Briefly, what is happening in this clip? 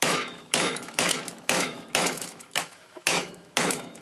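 Hammer striking the steel bracket of a microwave oven's magnetron to break the magnets loose.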